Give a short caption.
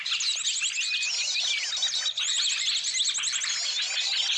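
Small-bird lure call (suara pikat) of many small songbirds, prinias and white-eyes among them, calling at once. It is a dense, unbroken chatter of fast chirps and trills.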